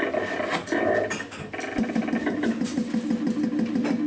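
Free-improvised jazz played live by alto saxophone, double bass and drums, in rough, noisy textures with scattered drum and cymbal strikes. About halfway through, a rapid fluttering low pulse comes in.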